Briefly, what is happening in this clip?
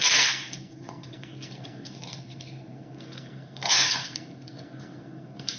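Kitchen shears cutting through a raw turkey's backbone, the rib bones giving way in a quick run of crunching snaps.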